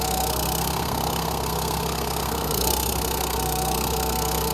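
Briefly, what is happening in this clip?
Kubota BX23s compact tractor's diesel engine running low and steady.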